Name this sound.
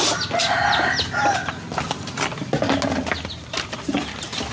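chicken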